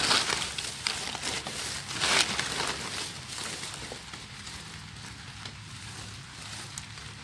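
Rustling and crackling of dry leaves and grass as a gloved hand pushes through the leaf litter to pick a mushroom, several short rustles in the first three seconds, then quieter.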